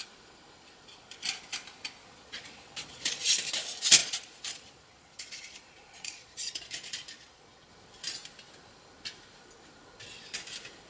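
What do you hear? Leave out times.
Thin perforated sheet-metal panels of a small folding camp stove being handled and fitted together, making irregular light clicks and clatters.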